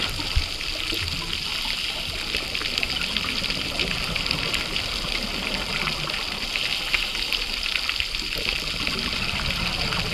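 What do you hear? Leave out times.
Underwater ambience heard through a diving camera's housing: a steady hiss with fine crackle and uneven low bubbling gurgles from scuba divers' exhaled bubbles.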